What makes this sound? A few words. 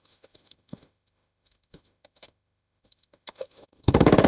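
hammer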